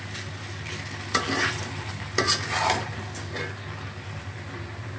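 Spatula stirring and scraping jujubes in simmering sugar syrup in a frying pan: a few scrapes against the pan over a steady low sizzle.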